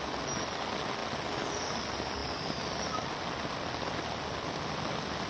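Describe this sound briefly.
Heavy monsoon rain falling steadily: a dense, even hiss of downpour.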